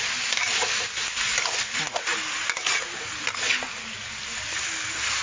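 Chunks of snake meat sizzling in oil in a wok while a metal spatula scrapes and knocks against the pan, stirring them over and over.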